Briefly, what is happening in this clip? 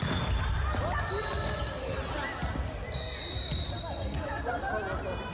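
Volleyballs being struck, a few sharp smacks echoing through a large gymnasium, amid players' voices calling out on court.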